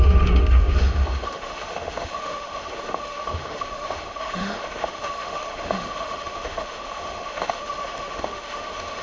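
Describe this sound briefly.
Mountain bike ridden over a rough dirt road, heard from a handlebar-mounted camera: low wind rumble on the microphone with clicks and knocks of the bike rattling over bumps.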